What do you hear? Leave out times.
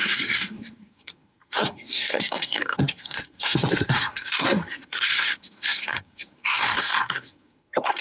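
A jar of freshly mixed liquid watercolor paint being shaken gently and handled in gloved hands: irregular scraping, rustling and knocking against the table, with liquid sloshing.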